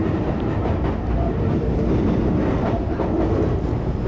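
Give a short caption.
Running noise inside a Sotetsu 20000 series electric train car as it nears its stop: a steady rumble of wheels on rail.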